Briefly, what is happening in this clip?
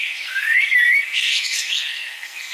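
Small songbirds chirping and twittering in busy bouts of quick, high chirps, with quieter lulls in between.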